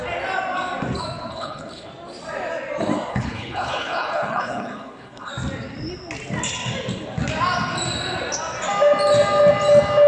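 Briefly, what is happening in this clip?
Indistinct voices of players and coaches echoing around a large sports hall, with a basketball bouncing on the hardwood court. The voices grow louder and more sustained in the later part.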